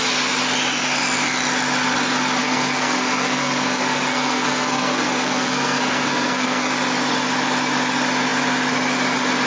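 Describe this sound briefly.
Lincoln SA-250 welder's diesel engine running its generator while an angle grinder with a wire cup brush runs off the generator's power, testing whether the freshly cleaned commutator and brushes now make electricity.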